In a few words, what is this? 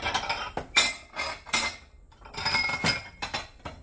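dishes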